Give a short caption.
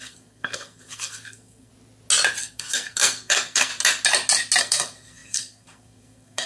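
A metal spoon scraping and clinking against an open tin tuna can and a ceramic mixing bowl as the tuna is spooned out, in quick runs of strokes with short pauses between.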